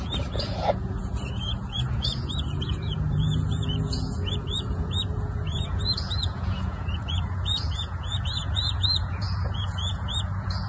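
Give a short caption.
Turkey poults peeping: short, high, arched peeps in quick runs, over a low steady hum.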